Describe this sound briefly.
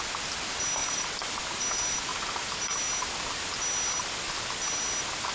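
Underwater ambience picked up by an action camera in its waterproof housing: a steady hiss dotted with irregular sharp clicks and crackles.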